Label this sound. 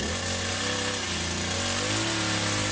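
pole chainsaw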